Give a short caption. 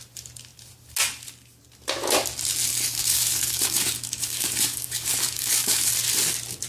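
Red plastic bubble wrap around a camera battery being handled and opened, crinkling.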